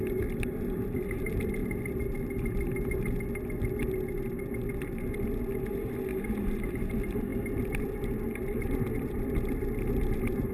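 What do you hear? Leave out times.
Steady rumble and wind buffeting from riding a Xiaomi M365 Pro electric scooter over pavement, the tyre and deck rumble and wind on the microphone running loud and even throughout.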